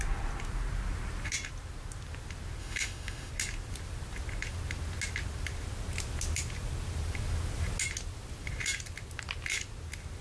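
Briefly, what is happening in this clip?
Hand-held pet nail clipper cutting a dog's nails: a series of sharp, irregular clicks, often two in close succession, with pauses between nails.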